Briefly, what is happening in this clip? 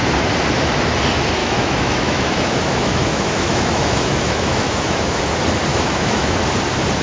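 Hailstorm: hail and heavy rain pelting down in a dense, steady roar of noise.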